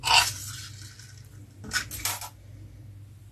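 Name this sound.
metal parts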